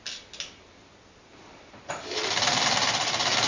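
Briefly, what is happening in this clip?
Chaika-2 sewing machine running with its new metal gear pair meshing, on a test run after the gear was raised to enlarge the contact patch.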